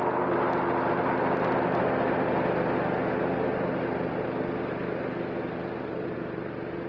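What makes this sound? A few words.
riding mower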